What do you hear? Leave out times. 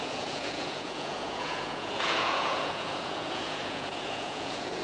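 Steady noisy ambience of a large hall, heard through an old camcorder's microphone, with indistinct voices and a few short louder bursts.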